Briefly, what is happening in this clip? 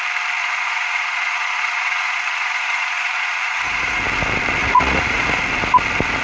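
Hiss of an old archival broadcast recording, narrow and thin like a radio or phone line.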